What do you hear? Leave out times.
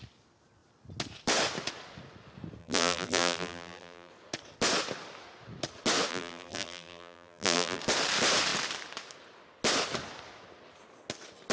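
Heron Cake 11 consumer fireworks cake, a multi-tube battery, firing its shots one after another.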